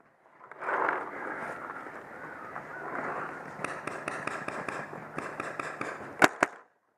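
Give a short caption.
Paintball markers firing.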